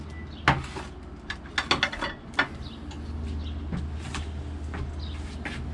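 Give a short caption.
A metal pan and dishes being set down and handled on a wooden table.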